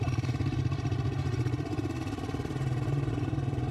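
Motorcycle engine running steadily at a constant speed.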